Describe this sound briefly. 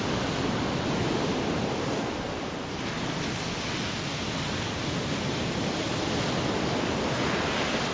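Big ocean waves crashing.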